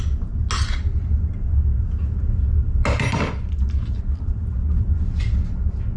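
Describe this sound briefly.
A metal spoon and a ceramic plate clinking and scraping in scattered, irregular knocks as chopped vegetable filling is scooped and pushed into a raw fish, over a steady low hum.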